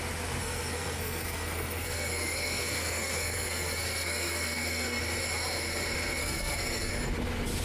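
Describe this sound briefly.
Workshop machinery running steadily with a constant low hum.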